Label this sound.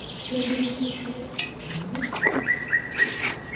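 birds, trowel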